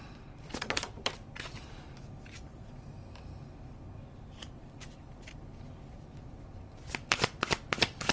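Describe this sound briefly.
A deck of tarot cards being shuffled by hand, in bursts of rapid flicking card clicks.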